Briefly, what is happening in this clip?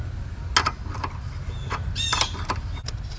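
Small metal clicks and taps of hand tools and fittings as a new air valve and its air-line connector are fitted at the top of a Jeep Grand Cherokee's front air strut.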